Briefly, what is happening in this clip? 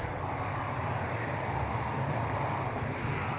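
Steady drone of aircraft engines heard from inside an aircraft in flight.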